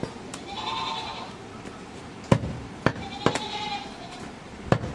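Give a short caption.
Meat cleaver chopping goat meat on a wooden chopping block in sharp, irregular strokes, with goats bleating again and again between the chops.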